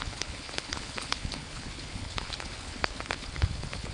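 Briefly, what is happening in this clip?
Wet snow falling with a steady patter and many scattered sharp ticks.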